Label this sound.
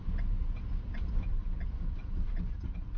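vehicle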